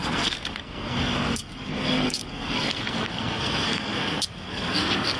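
Body-camera microphone rustling and rubbing against an officer's uniform as handcuffs are put on a man lying on the pavement, with a few sharp clicks through it.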